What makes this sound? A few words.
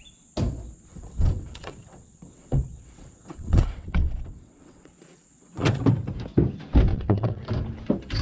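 handling knocks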